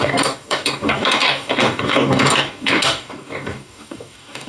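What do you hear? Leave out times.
Steel guide rods and threaded screw of a woodworking bench vise being pushed and wiggled through tight holes in a wooden table apron: irregular knocks and wood-on-metal rubbing and scraping, the screw binding in its hole.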